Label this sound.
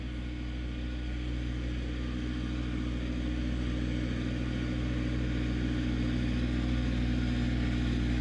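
tractor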